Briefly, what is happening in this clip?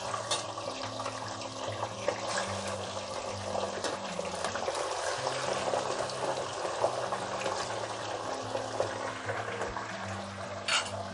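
Raw chicken pieces sizzling and crackling as they fry in hot mustard oil in a kadai.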